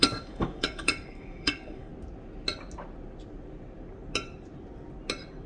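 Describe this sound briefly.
Light clicks and clinks of a meal at the table, utensils and dishes or the sounds of eating: about ten single sharp ticks, scattered, with quiet between them.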